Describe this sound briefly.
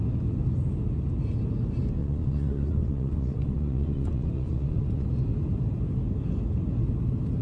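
Steady low rumble of cabin noise inside an Airbus A330-300 airliner: engine and airflow noise heard from an economy seat, unchanging throughout.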